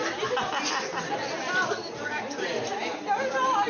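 Many people talking at once: indistinct crowd chatter, with several voices overlapping.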